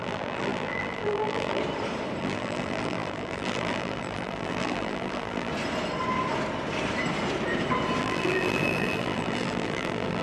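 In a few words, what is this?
freight train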